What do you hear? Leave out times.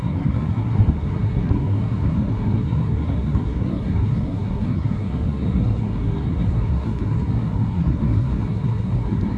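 Airliner cabin noise on descent: a steady low rumble of engines and rushing air, with faint steady engine whines.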